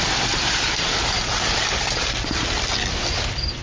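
Dry, senescing corn leaves and stalks rustling and crackling as a person pushes past them between the rows. Crickets chirp in short, evenly spaced pulses, mostly near the end.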